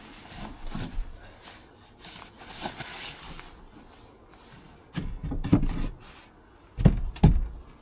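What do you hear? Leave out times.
Irregular knocks, thumps and scrapes of bedding and a wooden bed board being moved around in a pickup truck bed under a camper shell.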